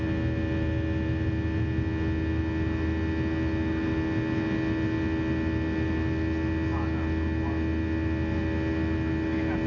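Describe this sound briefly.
The IAE V2500 turbofan of a McDonnell Douglas MD-90, heard from the cabin just beside the engine while the airliner climbs after takeoff. It gives a loud, steady drone: a low rumble with several held tones above it, unchanging throughout.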